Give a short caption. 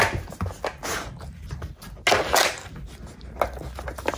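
A dog nosing and pawing at a plastic puzzle feeder, moving its pieces: irregular bursts of plastic clacking, rattling and scraping with quieter gaps between.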